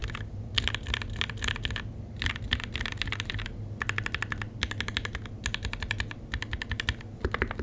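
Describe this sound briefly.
Custom mechanical keyboard with Gateron Black Ink linear switches on an aluminium plate and GMK keycaps, typed on in fast runs of keystrokes broken by short pauses.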